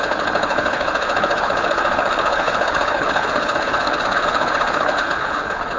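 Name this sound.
moped engine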